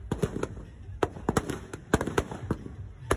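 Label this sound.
firecrackers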